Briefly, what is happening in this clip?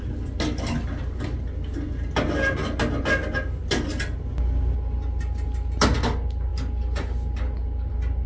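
Wire cutters snipping the thin wires at a fluorescent fixture's lamp holders, with handling of the sheet-metal fixture: a dozen or so sharp snips and clicks spread out at irregular intervals, over a low steady hum.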